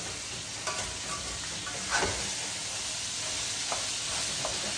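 Meat sizzling in a frying pan over a gas burner: a steady frying hiss, with a few short clicks and scrapes of a utensil working the meat in the pan.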